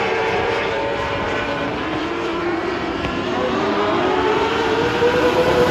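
Several wingless 600 micro sprint cars racing, their 600cc motorcycle engines revving up and down as they go through the turns. Near the end one engine note rises and grows louder as a car comes close.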